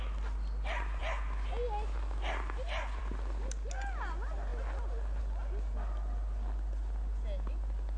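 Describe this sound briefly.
Three-month-old border collie puppy barking and yipping again and again in short, pitch-bending calls, over a steady low rumble.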